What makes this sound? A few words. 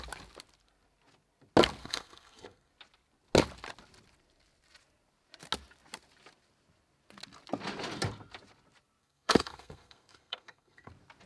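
firewood logs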